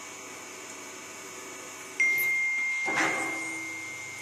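Truck tyre-changing machine at work: about halfway through, a high steady whistle starts suddenly and holds, and about a second later a single metal clank rings out briefly.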